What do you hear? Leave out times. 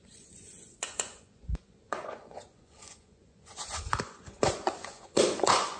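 Plastic clay molds and soft clay handled by hand: irregular crinkling and tearing noises with sharp plastic clicks, in scattered bursts.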